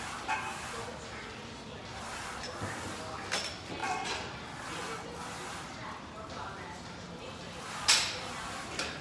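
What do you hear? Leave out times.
Background of a large gym: a murmur of distant voices and room noise with scattered sharp clanks and knocks of equipment.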